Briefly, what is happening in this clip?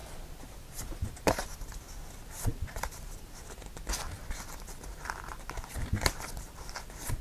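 Card lobby cards and plastic packaging being handled and shuffled: scattered short rustles, slides and small taps of card and plastic.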